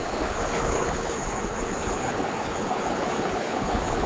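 Quadcopter camera drone's propellers whirring steadily in flight, a thin high whine over an even hiss.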